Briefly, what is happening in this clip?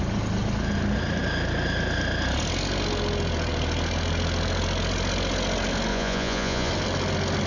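Diesel engine of a 1982 American LaFrance CTC garbage truck running steadily.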